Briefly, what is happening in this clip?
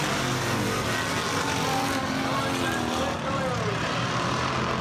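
A pack of hobby stock race cars running laps on a short oval, their engines blending into one continuous drone that swells and eases as the cars come round.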